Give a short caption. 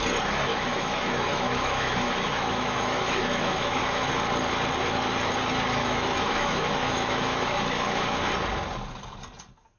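Small single-cylinder OHV lawnmower engine, converted from vertical to horizontal shaft, running steadily on a bench test.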